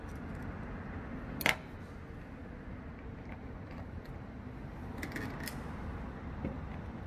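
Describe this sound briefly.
Metal parts and hand tools clinking and knocking now and then during rotor-case repair on a rice transplanter, over a steady low hum.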